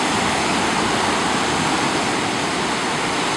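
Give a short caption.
Seawater surging and foaming among rocks, a steady rushing surf.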